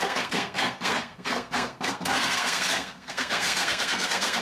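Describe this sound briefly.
Quick back-and-forth scraping of a hand tool against a car headliner board, rasping off the crumbling old foam backing. It comes in long runs of rapid strokes, with two pauses where only a few scattered strokes are heard.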